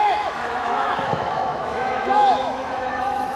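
Dull thuds of feet and a wooden staff hitting a carpeted competition floor during a wushu staff routine, the heaviest thump about a second in. Voices call out in the hall at the same time.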